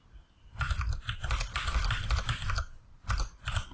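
Computer keyboard typing as numbers are keyed into form fields: a quick run of keystrokes, then a few more near the end.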